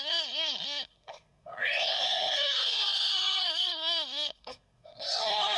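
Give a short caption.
A woman's voice imitating a human baby crying.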